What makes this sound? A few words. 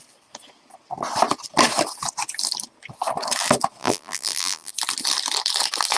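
plastic wrapper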